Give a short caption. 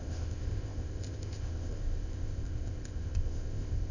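Paper pages of a hardbound yearbook being turned by gloved hands.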